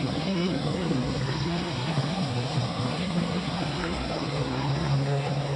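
The single turboprop engine of a Cessna 208B Caravan running, heard inside the cabin as a loud, steady drone with a low hum. The hum's pitch shifts a little near the end.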